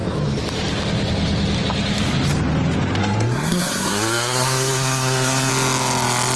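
Homemade off-road buggy's engine revving in deep mud. The revs climb about two and a half to three and a half seconds in and are held high and steady, with the wheels spinning and throwing mud.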